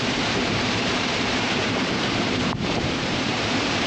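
Steady rush of a squall's wind at about 31 knots apparent, buffeting the microphone, mixed with the wash of the sea past the sailing catamaran.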